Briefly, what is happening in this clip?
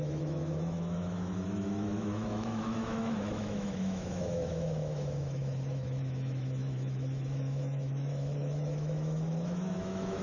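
Race car's engine heard from on board, revving up along the straights and easing back into the turns.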